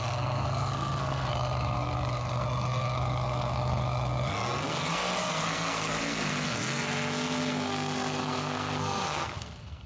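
Mud-drag pickup truck's engine held at high revs on the start line, then launching: about four and a half seconds in, the pitch dips and climbs again, stepping through shifts as the truck tears down the mud track. The sound falls away near the end.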